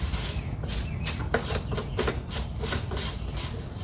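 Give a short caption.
Thin plastic sheet crinkling and rustling as it is pressed over a lawn mower's gas filler and the gas cap is screwed down on top: a run of irregular short scrapes and clicks.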